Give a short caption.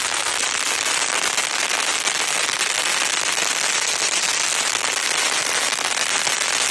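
Cone ground fountain firework erupting.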